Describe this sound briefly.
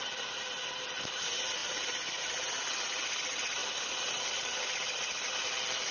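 A 100W JPT MOPA fiber laser marking machine engraving an aluminium plate: a steady hiss with high whining tones.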